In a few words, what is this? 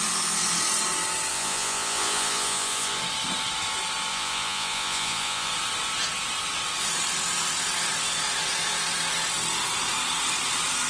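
wood lathe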